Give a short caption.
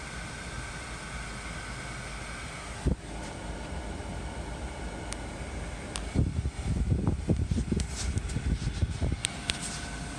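Steady low hum of a car, heard from inside the cabin.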